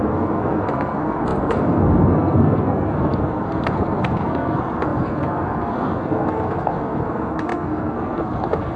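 Ride noise from a mountain bike rolling over a rough path: a steady rush of tyre and wind noise with scattered clicks and rattles from the bike.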